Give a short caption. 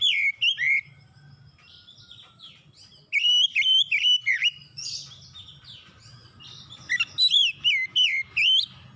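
Oriental magpie-robin (kacer) singing.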